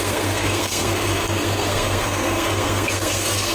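Coconut water being poured into a cooking pot: a steady trickling splash of liquid, with a low steady hum underneath.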